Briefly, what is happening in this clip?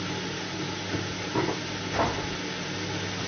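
Lamb, onions and garlic frying in oil in a stainless-steel pot: a steady, soft sizzle over a low steady hum.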